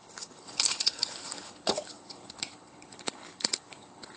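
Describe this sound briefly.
Hands handling the plastic parts of a Hachette Mazinger Z Hover Pilder model: irregular small clicks, taps and rustling of plastic pieces as it is taken apart.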